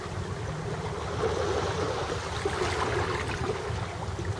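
Small waves lapping against shoreline rocks, over a steady low rumble.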